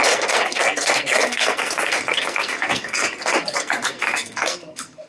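A small audience applauding, many hands clapping irregularly, thinning out and stopping about five seconds in.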